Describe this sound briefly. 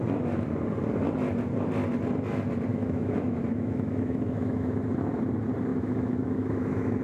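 Several small race motorcycles running in a queue, their engines revved up and down as riders blip the throttles.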